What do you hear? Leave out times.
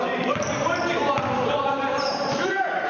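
Live basketball game sound in a large gym: the ball bouncing on the wooden court, short high sneaker squeaks, and players' voices calling out in the hall.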